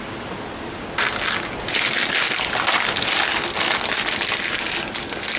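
Small clear plastic parts bag crinkling as it is opened and worked between the fingers, starting about half a second in and going on in close, irregular crackles.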